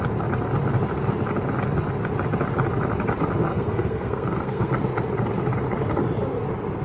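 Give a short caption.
Millet noodles boiling in a pot of water: steady bubbling with a fine crackle over a low rush.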